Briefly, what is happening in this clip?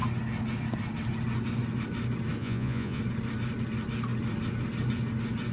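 Steady low electrical hum with a faint, high-pitched whine over it, and a few faint scattered ticks.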